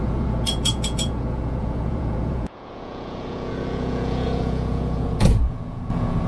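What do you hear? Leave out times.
Portable generator running with a steady hum.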